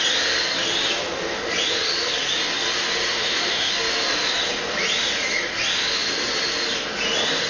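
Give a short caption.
Electric motor and gear drive of a Tamiya TT-01D radio-controlled drift car whining.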